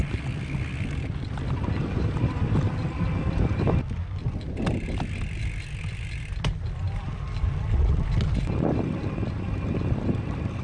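Wind buffeting the microphone over the rumble of an e-bike's tyres rolling along a dirt trail. A faint high whine comes and goes twice.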